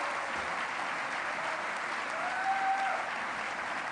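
Audience applauding steadily, with a brief held whoop rising out of the clapping about two and a half seconds in.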